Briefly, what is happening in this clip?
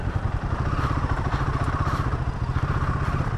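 Royal Enfield Himalayan 450's single-cylinder engine running steadily, with a dense low rumble and a mid-pitched tone that wavers slightly.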